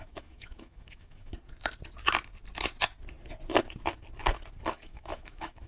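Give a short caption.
Close-miked chewing and wet mouth sounds of a person eating nasi padang (rice with grilled fish and curry) by hand.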